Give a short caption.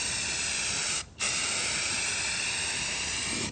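Aerosol spray can spraying coating onto a car door panel.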